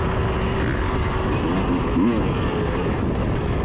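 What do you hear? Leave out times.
Husqvarna TE300i two-stroke enduro motorcycle being ridden on a dirt trail. The engine revs rise and fall repeatedly with the throttle, over a steady rush of wind and ride noise.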